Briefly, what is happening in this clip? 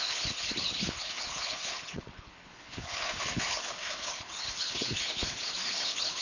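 Small sumo robot's electric gear motors whining as it drives and turns, cutting out and starting again several times, with knocks and scraping from its plow blade pushing snow across the paving tiles.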